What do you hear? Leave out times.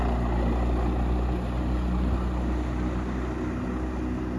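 Bass boat's Tracker outboard motor idling.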